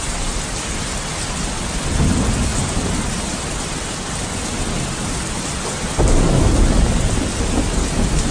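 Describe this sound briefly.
Steady rain with low rolling thunder that swells up several times.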